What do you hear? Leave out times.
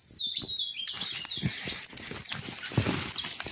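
Tesia calling.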